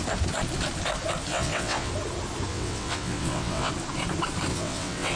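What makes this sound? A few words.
cabbage leaves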